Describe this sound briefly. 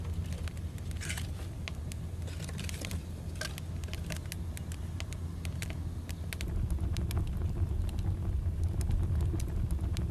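Wood fire crackling with many small sharp pops over a steady low rumble.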